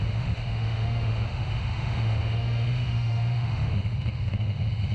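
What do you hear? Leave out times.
Winged dirt-track sprint car's engine running hard at racing speed, heard from on board the car, with a steady loud drone.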